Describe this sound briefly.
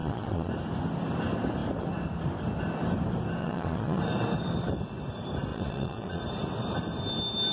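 NJ Transit push-pull train of bilevel coaches rolling into the station and slowing almost to a stop, with a steady rumble of wheels on the rails.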